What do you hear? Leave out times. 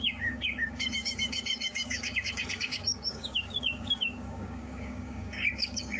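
Greater green leafbird (cucak hijau) singing in long runs of quick, varied chirps and whistles.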